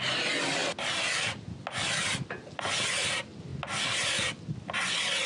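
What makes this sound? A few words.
card scraper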